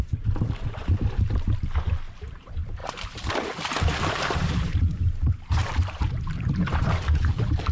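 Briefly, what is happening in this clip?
Wind buffeting the microphone over choppy lake water slapping around a kayak, with a few louder rushing noises.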